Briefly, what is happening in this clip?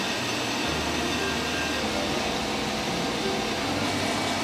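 Sectional warping machine running steadily as it winds yarn onto its drum.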